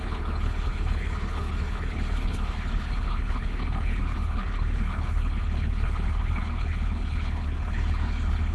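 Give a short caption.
Ford F-750 truck engine idling steadily with a deep, even low hum.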